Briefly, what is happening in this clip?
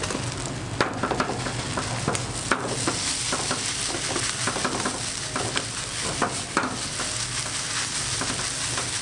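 Fried rice sizzling in a nonstick frying pan over a gas flame while a stainless steel ladle stirs and scrapes through it. Frequent sharp clacks of the ladle against the pan sound over the steady sizzle.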